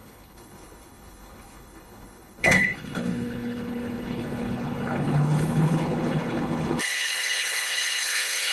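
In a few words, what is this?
microwave oven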